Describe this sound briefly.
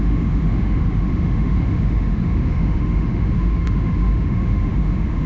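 Cabin noise inside an Airbus A320-family jet airliner in flight: a steady low rumble of engines and airflow, with an engine whine that slowly sinks in pitch.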